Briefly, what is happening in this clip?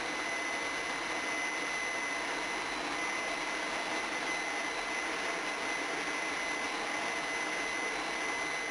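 Leaf blower running steadily: a constant rush of air with a steady high-pitched whine.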